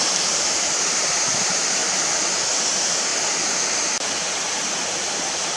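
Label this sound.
rushing water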